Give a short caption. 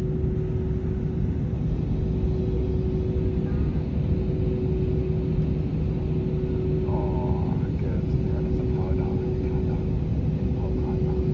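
Inside an airliner cabin during taxi: the jet engines run at low taxi power as a steady low rumble with a steady hum, not rising.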